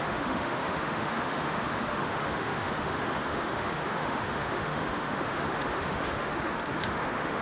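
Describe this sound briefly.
Shallow river flowing over cobbles: a steady rushing, rippling hiss of water.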